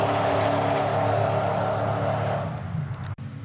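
Supercharged Holden VF Commodore SS 6.2-litre V8 running flat out down a drag strip, a loud steady engine note that fades away near two and a half seconds in as the car pulls away. After a sudden break, quieter engines idle at the start line.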